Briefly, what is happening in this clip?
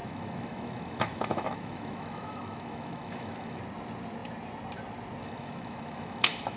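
Sharp clicks and taps of a laptop blower fan's plastic housing and metal tools being handled.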